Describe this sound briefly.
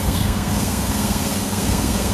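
CNC 3D wire-bending machine running through its bending cycles on 7.0 mm rod.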